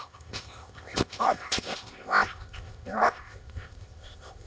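German shepherd barking at a helper during protection training: about five loud, sharp barks in quick succession, from about a second in to past three seconds in.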